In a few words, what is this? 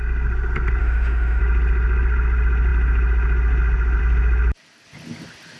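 motorcycle engine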